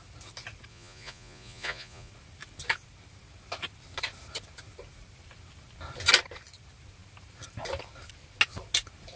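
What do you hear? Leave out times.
Plastic Lego minifigures being handled and pressed onto the studs of Lego plates: a dozen or so scattered sharp clicks and taps at irregular intervals.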